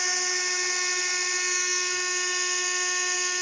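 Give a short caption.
Small electric DC motors running steadily, spinning the main and tail rotors of a homemade model helicopter: a steady high-pitched whine with a hiss.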